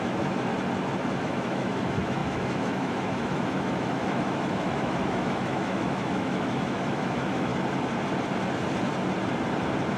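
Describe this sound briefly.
Steady rumble of road traffic and running vehicles.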